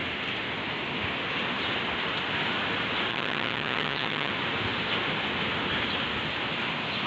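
Heavy typhoon rain driven by strong wind, a steady, dense rush with no let-up.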